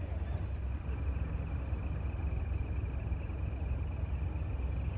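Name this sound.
diesel engine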